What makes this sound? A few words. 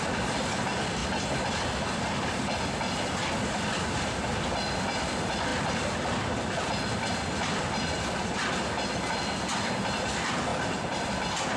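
freight train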